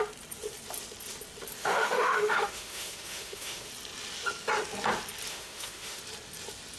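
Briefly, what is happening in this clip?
Shredded chicken and spring onions sizzling gently in oil in a saucepan as they are stirred with a silicone spatula. Four short louder sounds stand out over the sizzle.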